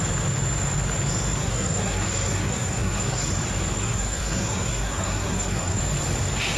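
Steady high-pitched drone of insects, with a few faint brief scratchy sounds, the clearest near the end.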